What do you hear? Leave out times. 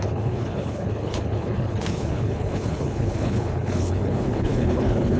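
Car engine heard from inside the cabin, running steadily at low revs while the car waits.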